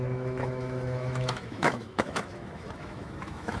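Skateboard on a stone plaza: a rolling rumble, then sharp clacks of the board popping and landing about two seconds in, and again near the end. A steady hum runs under the first second and a half.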